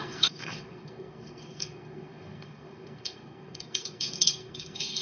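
Light metallic clinks and rattles from a metal wood-burning stove being handled as it is readied for lighting: one sharp clink about half a second in and a quick cluster of clinks past the middle, over a low steady hum.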